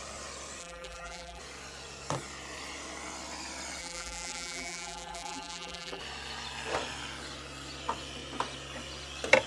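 A few light knocks and clicks of a gutter downpipe being offered up and test-fitted to the gutter outlet, the sharpest near the end, over a faint steady outdoor background.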